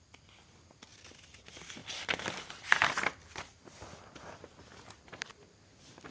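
Textbook page being turned by hand: paper rustling and crinkling, loudest from about one and a half to three seconds in, followed by a few light clicks of handling.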